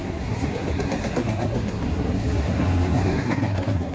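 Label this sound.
freight train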